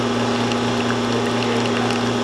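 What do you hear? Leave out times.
Rancilio Classe 8 espresso machine's pump running at a steady hum as it pushes water through the coffee puck during a shot.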